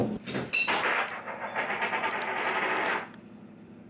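A metal spoon clinking against a ceramic coffee mug a few times, followed by a couple of seconds of scraping that stops about three seconds in.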